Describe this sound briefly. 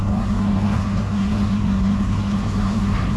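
A steady low mechanical hum, with beer being poured from a bottle into a stemmed glass goblet.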